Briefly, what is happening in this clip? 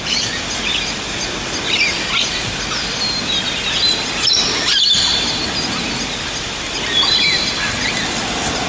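Wild birds calling and chirping on and off over quiet outdoor ambience, with a few soft low thumps.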